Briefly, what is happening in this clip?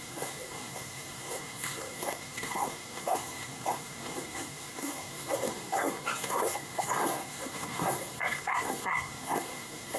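Newborn Springer Spaniel puppies squeaking and whimpering while they nurse.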